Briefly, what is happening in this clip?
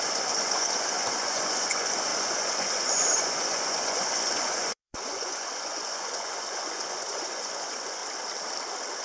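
Shallow mountain stream rushing over a rocky riffle.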